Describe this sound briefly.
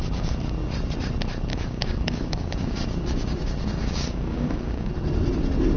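Graphite lead of a metal mechanical pencil scratching across paper in many quick shading strokes, in bursts, over a steady low background hum.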